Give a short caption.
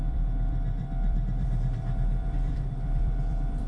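Film sound-design drone: a low pulsing rumble under a few thin steady tones.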